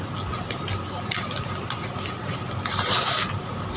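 Plastic gift ribbon rustling faintly as fingers push and slide a strand through a slot in a woven ribbon base, with two light ticks and a short rustle near the end.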